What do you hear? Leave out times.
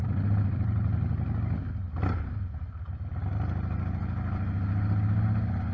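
Harley-Davidson V-twin motorcycle engine idling.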